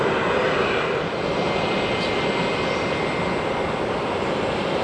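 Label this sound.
jet engine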